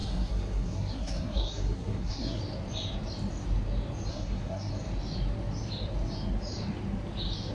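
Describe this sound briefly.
Small birds chirping.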